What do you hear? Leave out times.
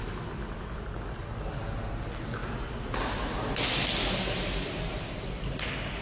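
Light, sharp clicks of a table tennis ball tapping on the table and bats, repeated many times.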